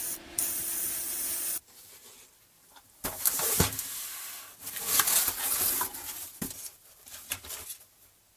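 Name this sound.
spray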